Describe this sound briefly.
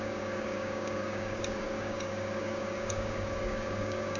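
About seven faint, sharp clicks at uneven intervals from input at a computer while sculpting, over a steady low electrical hum. A few soft low bumps come and go.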